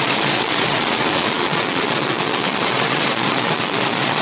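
Steady, even rushing hiss beside a CPTM Series 1700 electric commuter train standing at the platform with its doors open, from the train's running equipment.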